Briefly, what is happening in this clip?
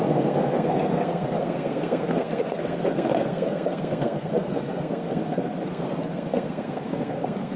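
Electric skateboard wheels rolling over rough, cracked asphalt: a steady rumbling road noise with scattered small clicks and knocks from the cracks, and wind on the microphone.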